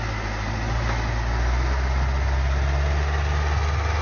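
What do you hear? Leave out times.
Diesel engine of a light dump truck running steadily, growing louder as the truck draws near and passes close by.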